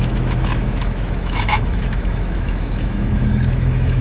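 Steady low hum of an idling vehicle engine, heard from inside a car, fading briefly about halfway through and coming back. Over it come a few short crunches and clicks of food being handled and eaten from a foam container, the loudest about one and a half seconds in.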